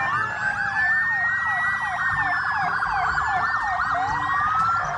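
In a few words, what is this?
police siren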